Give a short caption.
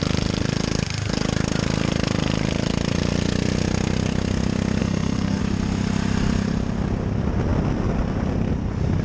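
A 13 hp go-kart engine running hard, heard from on board the kart.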